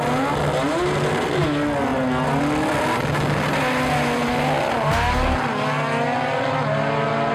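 Drag race car engine revving hard and launching down the strip, its pitch swinging up and down and then climbing steadily near the end.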